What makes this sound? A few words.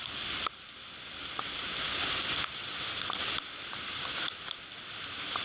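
rain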